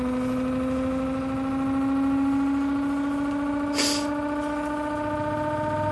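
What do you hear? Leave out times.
Homemade pulse motor whining, its drive coil wound on a transformer-lamination core.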